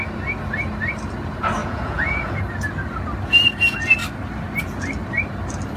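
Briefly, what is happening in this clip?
Bald eagles giving high chittering calls.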